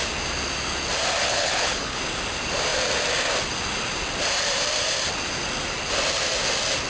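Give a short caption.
A person blowing repeated long breaths into a smouldering tinder nest to coax a friction-fire ember into flame.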